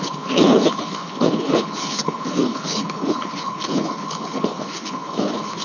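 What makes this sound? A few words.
footsteps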